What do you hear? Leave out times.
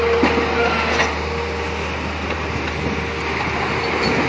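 Tata Hitachi EX200LC tracked excavator's diesel engine running steadily under digging load.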